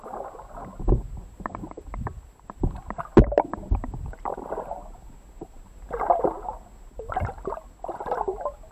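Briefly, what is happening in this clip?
Muffled water sloshing, gurgling and splashing picked up by a camera held underwater.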